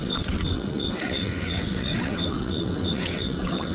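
A cricket chirping in an even pulse, about three chirps a second, with a few sharp clicks in the first second or so.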